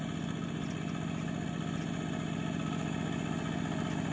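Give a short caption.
Single-cylinder diesel engine of a two-wheel walking tractor running under load as it hauls a trailer through deep mud. It grows louder as it nears.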